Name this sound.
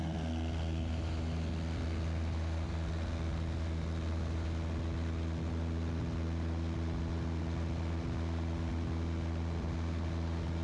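light aircraft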